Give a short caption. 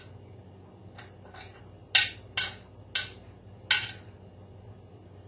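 A metal spoon clinking and tapping against a ceramic dish and plate as food is spooned out.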